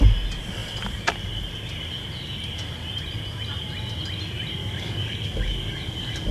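Insects chirping in a steady high-pitched evening chorus, with a few low bumps from the microphone being handled near the start and end.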